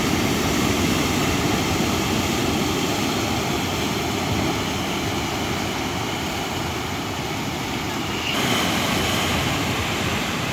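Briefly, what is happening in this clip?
Heavy surf breaking on a rocky shore: a steady rush of waves and foam, whose tone shifts suddenly a few times.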